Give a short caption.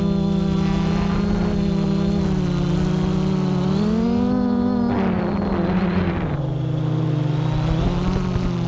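Quadcopter drone's electric motors and propellers humming, the pitch rising and falling as it manoeuvres, with a steady high whine above.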